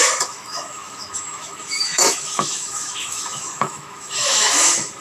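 Hands mixing rice on stainless steel plates, with a few sharp clinks against the metal, the loudest about two seconds in. A short soft hiss comes about four seconds in.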